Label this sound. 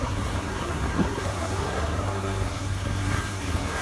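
diesel train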